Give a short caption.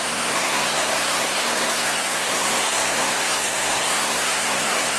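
Loud, steady rush of water from a creek's falls, an even hiss with no breaks.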